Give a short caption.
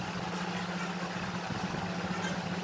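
A steady low hum, with a few faint clicks.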